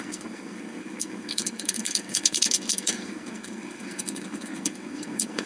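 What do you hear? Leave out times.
Small clicks and taps of screws and a small screwdriver on the plastic case of a TBS Tango 2 radio controller as it is screwed back together, scattered and light.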